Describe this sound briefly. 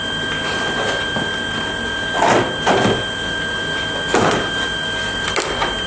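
Thin wood veneer sheets handled on a bench: several papery swishes and rustles as the sheets are lifted, flexed and laid down, over a steady high hum.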